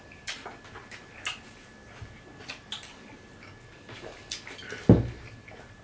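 Mouth and hand eating sounds: scattered soft smacks and clicks as two people eat rice and curry from plates with their fingers. About four and a half seconds in comes one loud, dull thump, a glass bottle set down on the table.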